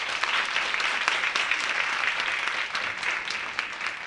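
An audience applauding: many hands clapping together in a dense patter that eases off slightly toward the end.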